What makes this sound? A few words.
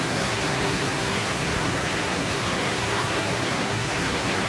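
river weir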